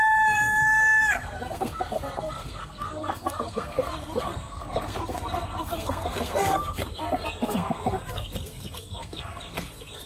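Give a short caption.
Brahma chickens clucking.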